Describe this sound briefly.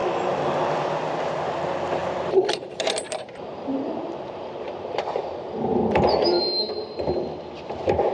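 A single thump.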